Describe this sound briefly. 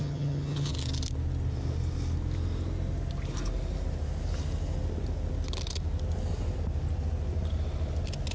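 A steady low engine drone runs throughout, with scattered scrapes and clicks from a fillet knife cutting a tripletail's fillet off the rib cage on a cleaning board.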